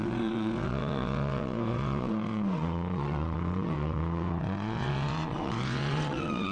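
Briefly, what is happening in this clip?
A car doing a burnout: its engine revs up and down over and over at high revs while the spinning tires squeal.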